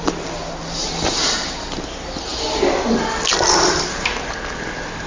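A man quietly eating a chicken sandwich close to a clip-on microphone: faint chewing and mouth sounds with a few light clicks and rustles over a low steady hum.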